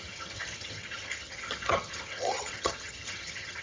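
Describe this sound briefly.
Kitchen knife cutting through a salmon-topped sushi roll and knocking on a wooden cutting board.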